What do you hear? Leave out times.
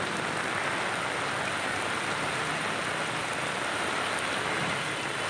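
Heavy rain falling, a steady, dense hiss that never breaks.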